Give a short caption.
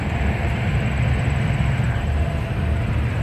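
Steady low rumble of a distant diesel-hauled passenger train approaching down the line.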